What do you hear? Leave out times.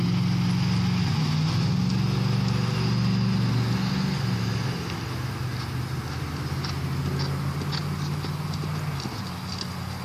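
A horse's hooves beating on a dirt arena as it is ridden at a lope.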